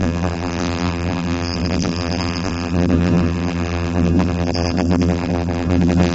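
Persian cat purring faintly, the purr coming and going in pulses about once a second.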